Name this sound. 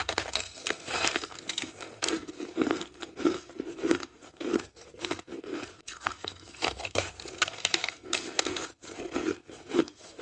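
ice chewing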